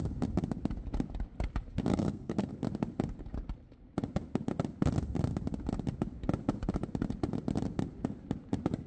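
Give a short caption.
Aerial fireworks display: a rapid, dense barrage of shell bursts and bangs from many shells and comets launched together.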